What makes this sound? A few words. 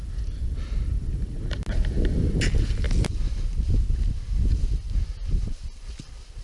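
wind noise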